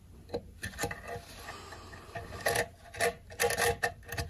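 Scrapes and sharp plastic-and-metal clicks as a green DB37 breakout terminal board is pushed onto the 37-pin D-sub main port of a CNC motion controller. The loudest clicks come in a cluster about three to four seconds in.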